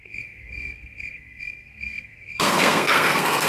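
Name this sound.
garage door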